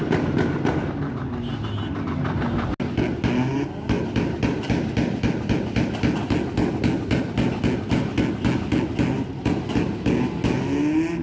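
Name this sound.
car engine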